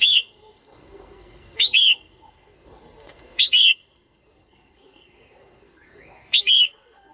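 Red-whiskered bulbul calling: four short, loud, sharp calls spaced unevenly, each a quick double note that sweeps up and then falls.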